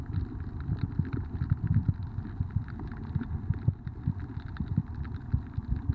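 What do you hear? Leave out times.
Muffled underwater rumble and sloshing picked up by an underwater camera's built-in microphone, crowded with short clicks and crackles, swelling briefly a couple of times.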